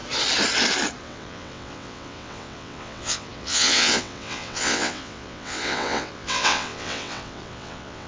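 Eating sounds at the table: about six short, noisy strokes, each under a second long, with gaps between them.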